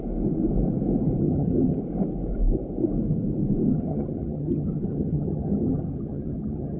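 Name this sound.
underwater water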